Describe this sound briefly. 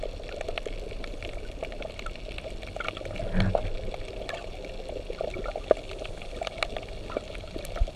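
Underwater sound picked up by a submerged camera: a steady muffled wash of moving water.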